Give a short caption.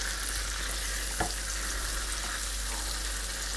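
A hot pan of shrimp in a thick sauce sizzling softly after the flame is off, a steady quiet hiss.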